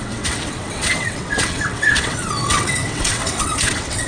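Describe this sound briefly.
A small puppy whimpering: faint, high-pitched short cries, some sliding down in pitch, repeated throughout.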